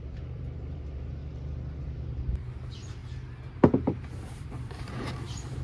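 A ceramic plate is set down on a wooden table about three and a half seconds in, giving two or three sharp knocks close together, over a steady low hum.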